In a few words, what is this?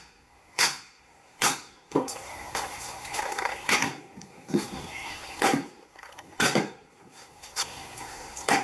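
hammer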